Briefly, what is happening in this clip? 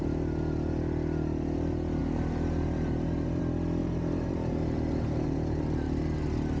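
ATV engine running steadily while riding, with a wavering whine above the engine note.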